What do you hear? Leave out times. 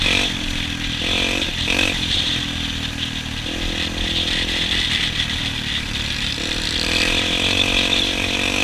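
Dirt bike engine heard from the rider's helmet camera while riding, its pitch rising and falling several times as the throttle is opened and eased off.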